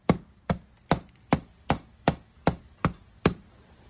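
Claw hammer tapping on a rock-hard sugar board around its wooden block, nine sharp, evenly spaced knocks at about two and a half a second.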